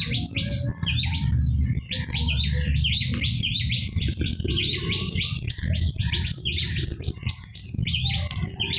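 Small birds chirping, quick short chirps repeating several times a second without a break. Underneath, a metal spatula stirs paste in a metal karai with an occasional scrape.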